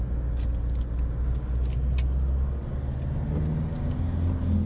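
Mahindra Pik-Up's diesel engine and tyre noise heard from inside the cab while driving: a steady low rumble, with the engine note climbing a little about three and a half seconds in as it accelerates.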